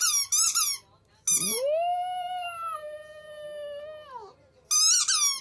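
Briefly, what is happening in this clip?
Squeaky pink rubber ball chewed by a Shiba Inu.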